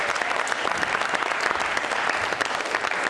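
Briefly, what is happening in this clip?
Theatre audience applauding steadily.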